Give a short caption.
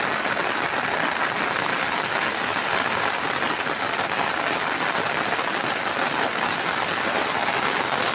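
Heavy monsoon rain falling steadily: a dense, even hiss with no breaks.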